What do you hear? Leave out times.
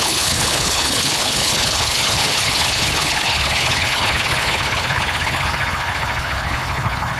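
Electric GAUI 550 RC helicopter in flight, its motor and drive giving a steady high whine over the rotor noise.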